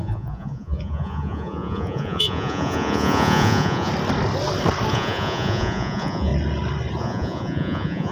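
Motorcycle and scooter engines running as the bikes pass on the road, a steady engine drone with a wash of traffic noise that swells a few seconds in.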